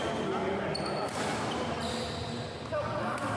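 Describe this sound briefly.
Badminton rally: repeated sharp racket hits on the shuttlecock, heard over people talking through most of the stretch.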